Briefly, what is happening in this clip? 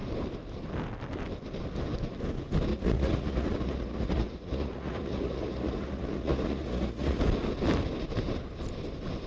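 Strong wind rushing over a helmet camera's microphone as a skier descends, mixed with the crackle of skis scraping over wind-crusted snow.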